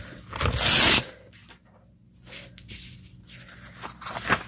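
Packaging torn open in one short rip about a second in, followed by quieter rustling and handling.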